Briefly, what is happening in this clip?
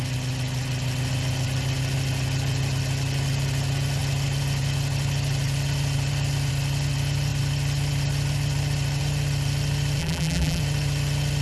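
Fiat Punto's turbocharged four-cylinder engine idling steadily while both of its alternators charge.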